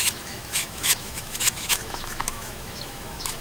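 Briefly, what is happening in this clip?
Metal hand peeler scraping the skin off a palm fruit in quick, uneven, repeated strokes, with the shavings coming away as it goes.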